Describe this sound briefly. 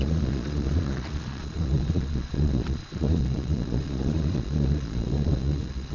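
Wind buffeting a camcorder microphone, a low rumble that swells and drops in gusts throughout.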